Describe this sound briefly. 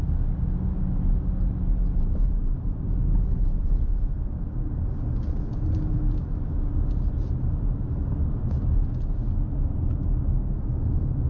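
Car being driven: a steady low rumble of engine and tyres on the road.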